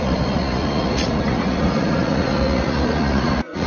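Steady low rumble and hum of a tanker's onboard machinery, with a thin high whine over it and a faint click about a second in. The sound cuts out for a moment near the end.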